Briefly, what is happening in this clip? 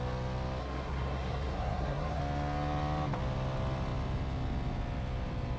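Ducati Diavel V4 motorcycle's V4 engine running.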